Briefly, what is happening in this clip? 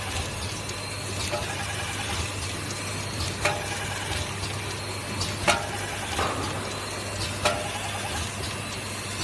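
Automatic vial filling, stoppering and capping machine running: a steady motor hum and hiss.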